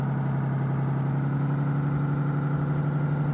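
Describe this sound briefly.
Supercharged V12 two-stroke Detroit Diesel 12V71 in a Wabco Haulpak dump truck running loud.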